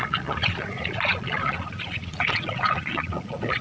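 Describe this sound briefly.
Water splashing and sloshing around a small boat, with many short, irregular splashes.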